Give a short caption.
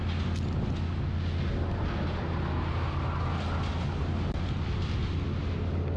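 A small engine running steadily at one constant speed, a low even hum with no revving.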